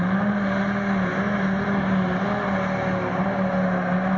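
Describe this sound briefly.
Ten-cylinder Mercedes engine of a Light Modified pulling tractor running at high revs under full load while pulling the sled.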